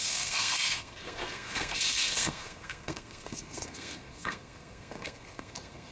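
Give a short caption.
Paper record sleeves and a cardboard gatefold album jacket being handled.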